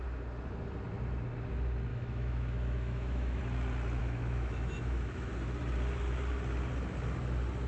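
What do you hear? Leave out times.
Zetor tractors' diesel engines running as several tractors drive past one after another: a steady low drone that grows louder as each one comes close.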